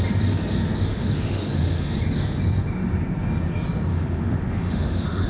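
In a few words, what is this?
animal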